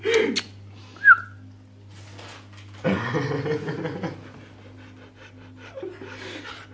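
A dog panting, with a short high squeak about a second in and a louder stretch of breathing around three seconds in. A low steady hum runs underneath.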